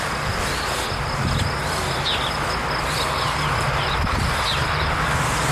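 Outdoor ambience: a steady hiss with a few short, high bird chirps scattered through it, and two soft low thumps.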